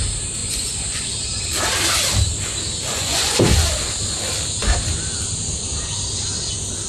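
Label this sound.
insects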